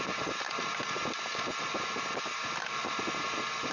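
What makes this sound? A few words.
clicks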